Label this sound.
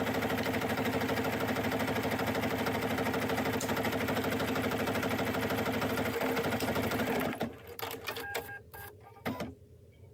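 embroidery machine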